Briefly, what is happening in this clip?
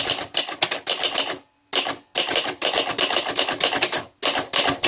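Typing on a 1966 Singer Professional T-62 manual typewriter (a rebadged Royal Safari): runs of quick key strikes, each typebar clacking against the platen, broken by short pauses.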